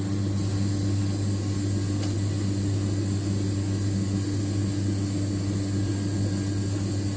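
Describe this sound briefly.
Old washing machine running steadily, its motor giving a strong low hum.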